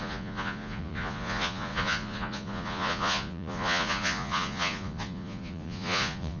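Clear plastic toy packaging tray being handled: irregular light clicks and crackles as a flying doll is fitted back into it, with a louder knock about six seconds in as the tray and box are picked up.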